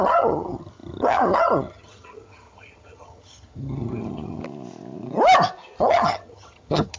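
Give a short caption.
Small long-haired terrier barking in short bursts.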